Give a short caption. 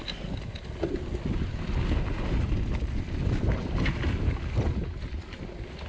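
Mountain bike riding over a leaf-covered dirt forest trail: tyre rumble and rattling of the bike, with wind buffeting the microphone.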